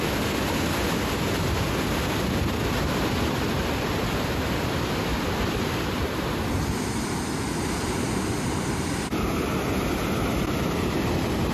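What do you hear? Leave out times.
Ocean surf washing and breaking over a rocky shoreline, a steady rush of water.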